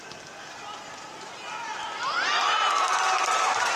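A man's excited, drawn-out shout over football stadium ambience. It rises in pitch about two and a half seconds in and holds for over a second as a corner is headed at goal.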